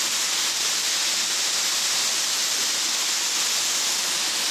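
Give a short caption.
Waterfall rushing.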